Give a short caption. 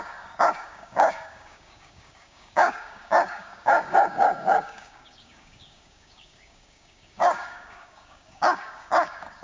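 A German Shepherd barking: sharp, loud barks in quick groups of two to five.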